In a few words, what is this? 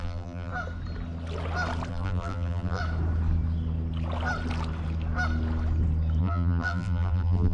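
goose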